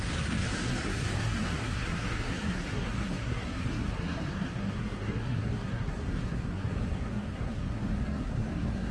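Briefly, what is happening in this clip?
Rainy city street ambience: a steady rumble of traffic.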